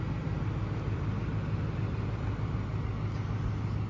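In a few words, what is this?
pickup engine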